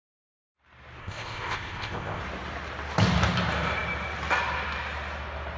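After about a second of silence, ice hockey practice sounds in an indoor rink: steady arena hum with skates on ice, and three sharp knocks of sticks and pucks about a second and a half apart.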